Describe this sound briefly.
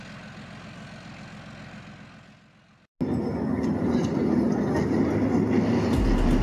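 Leopard 2 main battle tank's V12 diesel engine and tracks.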